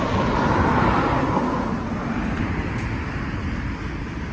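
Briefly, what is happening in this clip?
A vehicle passing by.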